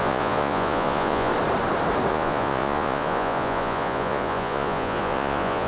Boulevard Wattier, Merville-Franceville-Plage, France - Pandemic waves
Little waves on the beach, Merville-Franceville-Plage during Covid 19 pandemic, Zoom H6